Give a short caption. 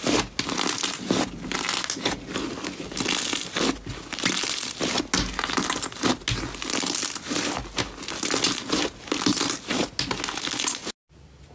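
Hands pressing, poking and stretching a white fluffy slime, giving irregular crackling, popping and tearing sounds.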